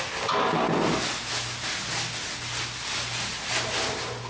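A plastic garbage bag rustling and crinkling as a whole raw turkey is pushed down into it, with a louder bump about half a second in.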